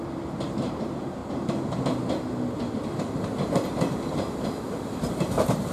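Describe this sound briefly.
Nishitetsu 8000 series six-car electric train running into a station and slowing, its wheels clattering over the rail joints, louder as the cars come alongside.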